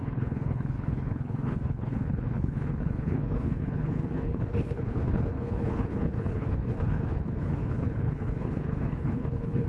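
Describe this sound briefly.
Motorcycle engine running steadily while riding at cruising speed, under a steady rush of wind and road noise.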